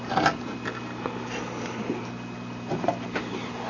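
A handful of faint clicks and snips: side cutters clipping a paper capacitor's leads free of the TV chassis, with wires and tools handled between cuts. A steady low hum sits underneath.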